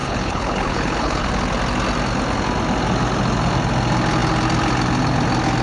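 John Deere tractor's diesel engine running steadily under load while pulling a mounted reversible plough.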